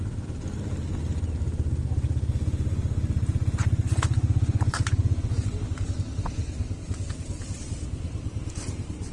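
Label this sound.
motorcycle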